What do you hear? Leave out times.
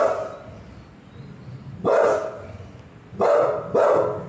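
Pit bull barking: about a dozen short barks, some single and some in quick pairs.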